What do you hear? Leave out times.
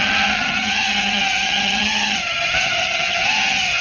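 T-Motor F60 brushless motors on a 5S battery, spinning HQ 5x4x4 four-blade props on an FPV racing quadcopter, heard from its onboard camera: a loud whine whose pitch wavers up and down with the throttle.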